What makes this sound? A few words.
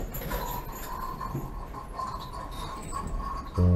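cow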